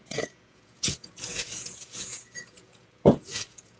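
Small folded paper slips rustling and spilling as they are tipped out of a jar onto a cloth-covered table, in several short bursts. The sharpest and loudest is a brief knock a little past three seconds in.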